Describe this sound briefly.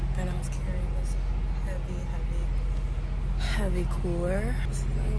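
Steady low rumble and hum inside a moving passenger train carriage.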